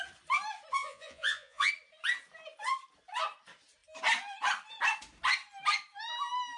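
A puppy yelping and whining in excitement at an owner's return: a quick run of short, high yelps, about two a second, then a longer held whine near the end.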